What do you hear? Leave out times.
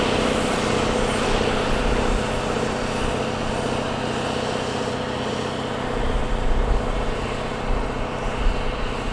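Heavy tractor's diesel engine running steadily under load while pulling a heavy disc harrow through the field, with a steady whine.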